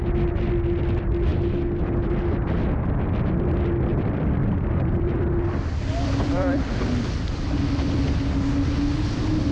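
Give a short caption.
Wind buffeting the microphone and water rushing past the hull of a Diam 24 trimaran sailing fast, with a steady hum underneath that steps up and down in pitch.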